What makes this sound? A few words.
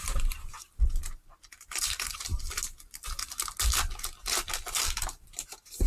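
card pack wrapper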